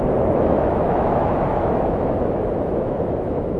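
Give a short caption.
The soundtrack's closing noise.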